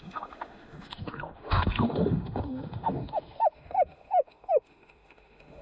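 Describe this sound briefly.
Water sloshing and gurgling around a snorkeller's camera at the sea surface.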